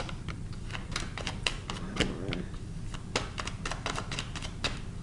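Tarot cards being handled and dealt from the deck onto the table: a quick, irregular run of sharp card clicks and snaps over a steady low hum.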